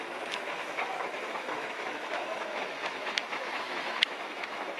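Steady hiss of rain with scattered sharp ticks of drops striking close by. The loudest tick comes a little past four seconds in.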